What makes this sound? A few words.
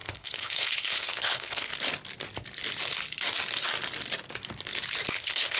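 card pack wrapper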